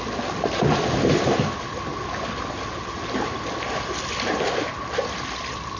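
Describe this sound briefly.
Water splashing and trickling as a person swims out through a lake to a diving platform.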